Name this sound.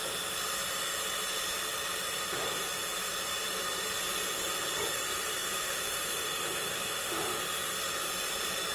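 steam locomotive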